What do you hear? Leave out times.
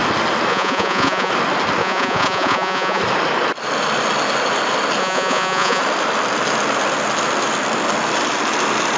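Small battery-powered electric motor running steadily, turning a Meccano Ferris wheel through a belt and pulley drive.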